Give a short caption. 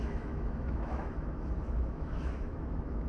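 Car cruising on a wet highway, heard from inside the cabin: a steady low rumble of engine and tyres.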